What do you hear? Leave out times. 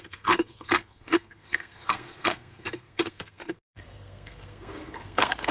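Hard ice being bitten and chewed.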